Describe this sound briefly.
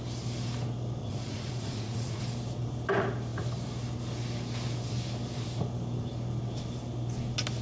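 Cloth rag rubbing and wiping over a countertop.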